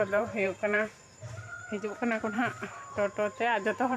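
Speech: a woman talking, with short pauses.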